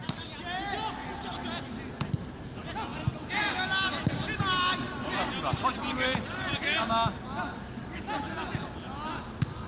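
Footballs being kicked during a training drill: several sharp thuds at irregular intervals, with men shouting to each other throughout.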